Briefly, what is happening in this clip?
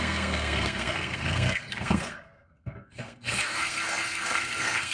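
Electric drill with a larger twist bit enlarging a pilot hole through a metal fridge slide rail to take a bolt. It starts with several short trigger pulls.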